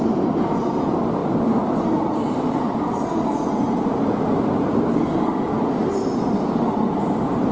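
E2 series Shinkansen standing at the platform, its on-board equipment giving a steady, loud rushing hum. A few short high-pitched squeaks come and go.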